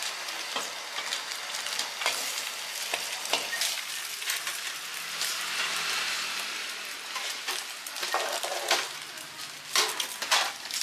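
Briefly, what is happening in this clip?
Eggs sizzling in a hot wok, with a metal spatula scraping and clicking against the wok as the egg is spread into a thin sheet.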